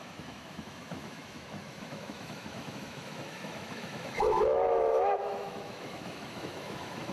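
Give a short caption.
Victorian Railways K-class 2-8-0 steam locomotive K160 hauling a passenger train, growing steadily louder as it approaches and crosses a timber trestle bridge.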